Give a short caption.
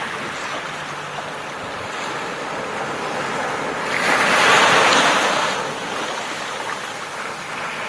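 Small waves washing up a sandy beach at the water's edge.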